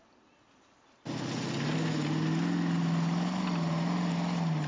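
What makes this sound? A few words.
4x4 engine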